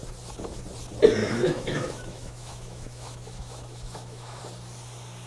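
A cough about a second in, the loudest sound here, then faint rubbing of a felt eraser on a chalkboard over a steady low hum.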